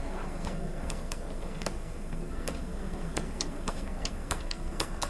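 Irregular light clicks and taps, several a second and uneven in spacing, like keys being typed, over a faint steady low hum.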